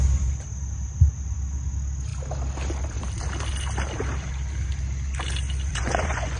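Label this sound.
insect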